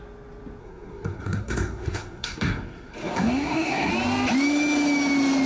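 Small electric motor of a handheld power tool spinning up with a rising whine, easing off briefly and winding up again, then running steadily for about a second and a half before it stops. Before it there are scattered clunks of handling, and after it loud knocks near the end.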